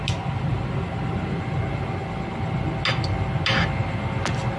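Metal kitchen tongs clicking and clinking against the wire rack and glass bowl of an air fryer while turning strips of cooked pork belly: one click near the start, then three more in the last two seconds, the third with a short rattle.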